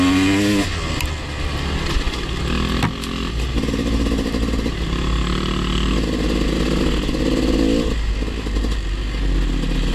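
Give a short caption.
Off-road motorcycle engine running under load on a rough dirt trail, its pitch rising and falling again and again as the throttle is opened and closed, with the rattle of the bike over stony ground.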